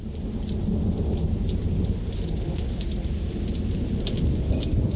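Thunderstorm: a steady low rumble of thunder under rain, with scattered sharp ticks of drops.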